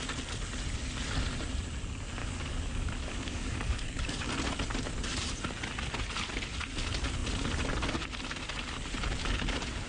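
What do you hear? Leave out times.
Wind rushing and rumbling over an action camera's microphone as a downhill mountain bike rides a rocky trail at speed, with tyres crunching over loose stones and the bike rattling throughout.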